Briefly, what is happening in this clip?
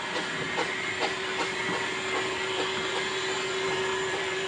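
Narrow-gauge Baldwin 2-6-2T steam tank locomotive (replica No. 762 'Lyn') moving past at low speed.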